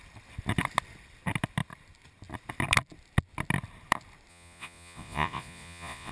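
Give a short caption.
Kayak paddle blades dipping and splashing in river water in quick, irregular strokes, with water sloshing against the hull.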